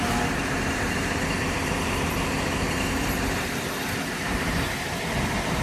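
Engine of a truck-mounted mobile crane running steadily, a low even hum that eases slightly for a second or so past the middle.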